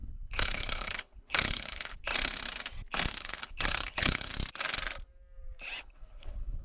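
Ratchet wrench clicking in a run of about six strokes, then one more, working the wheel nuts during a wheel change on a Ferguson TVO 20 tractor.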